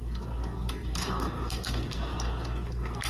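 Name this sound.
clicks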